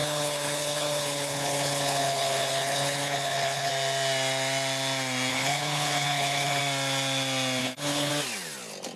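Gas-powered stone-cutting chainsaw with a diamond chain, water-cooled, running at steady high speed as it cuts through a rock boulder. About eight seconds in, it drops off and winds down.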